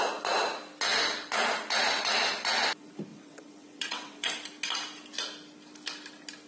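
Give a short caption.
Wooden mallet striking the metal end cover of a ceiling fan motor in three quick bursts of sharp blows, knocking the heated bearing out of its housing.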